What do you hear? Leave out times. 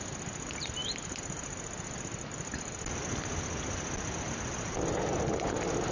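Night insects chirring in a steady, high-pitched chorus.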